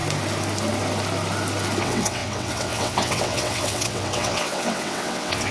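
Sliced onions frying in oil in a metal kadai: a steady sizzle with small crackles, and a few clicks of a metal spatula against the pan.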